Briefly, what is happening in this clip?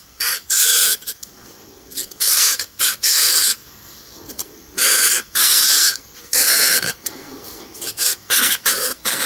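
Sharpie chisel-tip permanent marker drawing on sketchbook paper: short strokes, some in quick runs of two or three, with pauses between them.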